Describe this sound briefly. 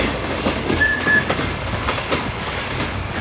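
Steel wheels of a passenger car and caboose clicking over the rail joints with a rolling rumble, fading steadily as the train moves away.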